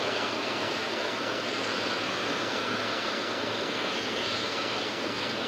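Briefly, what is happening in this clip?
Steady jet rush and hum of a Boeing 777-300 at low power, with a faint high tone running through it. It slowly gets a little quieter.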